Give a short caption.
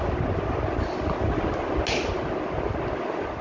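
Cardboard parcel being opened by hand, a pen point slitting the packing tape and the flaps being pulled apart, giving four sharp snaps.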